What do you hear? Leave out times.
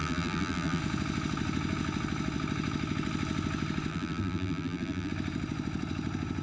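Two-wheel walking tractor's single-cylinder diesel engine running steadily under load as it pulls a straw-gathering rake through rice stubble.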